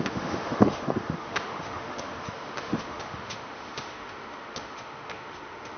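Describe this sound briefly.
A soccer ball being juggled: a run of soft thuds as the ball is kept up on the foot and thigh.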